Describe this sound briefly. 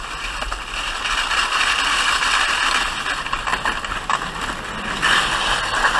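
Sledge sliding fast down a packed-snow path: a steady scraping hiss of the sledge on the snow, with a few sharp knocks over bumps.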